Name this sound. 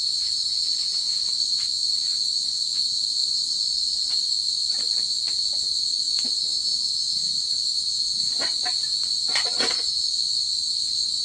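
insects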